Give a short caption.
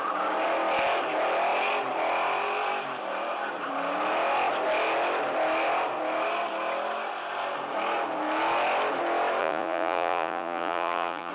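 A 2003 Ford Mustang GT's 4.6-litre V8 is held at high revs while the rear tyres spin and squeal through continuous donuts. The engine note wavers up and down throughout, loud and unbroken.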